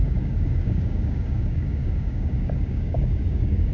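Car driving on a dirt road, heard from inside the cabin: a steady low rumble of road and engine noise with some wind buffeting.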